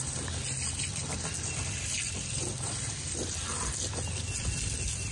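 Steady outdoor background noise with a low hum, and a few faint chicken clucks.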